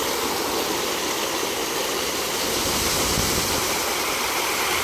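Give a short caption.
Walk-through arch fountain, rows of water jets spraying across a walkway and splashing down onto the wet deck and into the lake: a steady rush of falling water.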